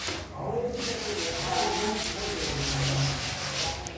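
A chalkboard duster rubbing back and forth across a blackboard, wiping off chalk writing. The scraping strokes break off briefly about half a second in, then carry on.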